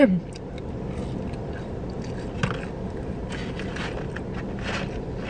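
Eating sounds: chewing and small clicks and scrapes of handling a plastic sauce cup and a takeout food box, over a steady low background hum.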